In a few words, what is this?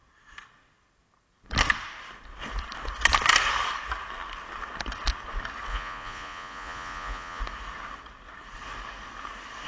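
ice skates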